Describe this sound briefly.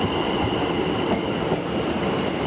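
Electric multiple-unit passenger train passing at steady speed. The motors give a steady high whine that comes and goes as the cars go by, over running wheel and rail noise.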